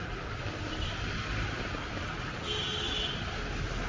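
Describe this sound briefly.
Heavy rain falling steadily in a street, mixed with traffic.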